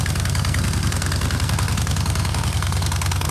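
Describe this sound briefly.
2007 Harley-Davidson Heritage Softail's 96-cubic-inch V-twin idling steadily.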